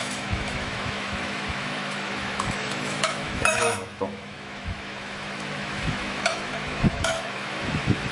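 Metal spoon clinking against a stainless steel compartment tray several times. The loudest is a quick cluster of ringing clinks about three and a half seconds in, as the spoon is set down in an empty compartment. Fainter clinks come later, over a steady background hum.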